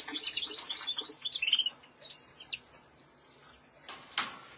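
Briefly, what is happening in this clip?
Caged finches singing in fast, twittering phrases of high notes, several bursts with short pauses between.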